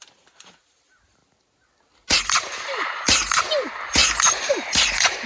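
Rifle shots fired in a steady string, five of them a little under a second apart, starting about two seconds in. Several are followed by a brief falling tone.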